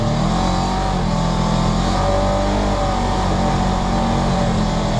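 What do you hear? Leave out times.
Polaris RZR 900 side-by-side's twin-cylinder engine running continuously as it drives a dirt trail, its revs rising and falling, heard from inside the cab.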